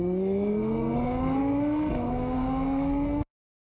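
Car engine accelerating through the gears: its pitch rises steadily, drops at a gear change about two seconds in, and climbs again. It cuts off suddenly shortly before the end.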